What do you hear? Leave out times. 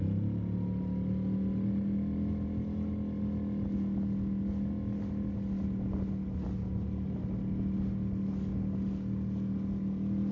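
Small outboard motor pushing a dinghy along at a steady cruising speed.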